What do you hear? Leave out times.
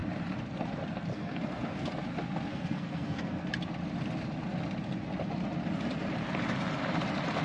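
Truck driving, heard from inside the cab: a steady engine hum under road and wind noise.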